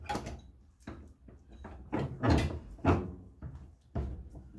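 Knocks and clunks of a Homelite HBLT25CNB chainsaw and its parts being handled on a workbench during a teardown: a handful of separate knocks, the loudest two in the middle.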